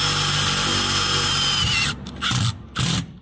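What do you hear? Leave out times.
Cordless power driver driving a self-drilling screw through an aluminium solar mounting rail into the roof's steel.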